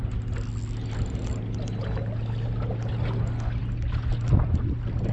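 Small boat sitting on choppy water, with water lapping at the hull and wind on the microphone over a steady low hum, broken by scattered small clicks.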